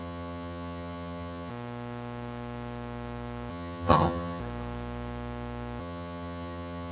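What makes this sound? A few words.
electrical hum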